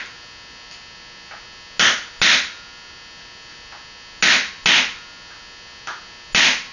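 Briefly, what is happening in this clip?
Wooden mallet tapping the handle of a short starter to drive a patched ball into the muzzle of a muzzleloading pistol barrel.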